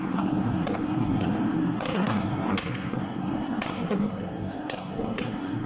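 Bike polo game play: irregular sharp clacks of mallets striking the ball and each other on a concrete court, over steady background noise with a faint hum.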